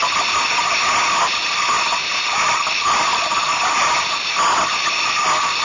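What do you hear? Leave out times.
Strong wind blowing across the microphone together with water rushing along a small sailboat's hull: a loud, steady rushing noise.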